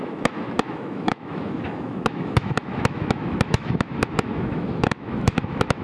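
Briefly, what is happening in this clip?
Fireworks display going off in a dense, unbroken barrage.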